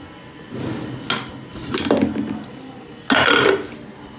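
Aluminium pressure cooker lid being twisted open and lifted off: a few sharp metal clicks and knocks, then one loud half-second metallic clatter about three seconds in as the lid comes away.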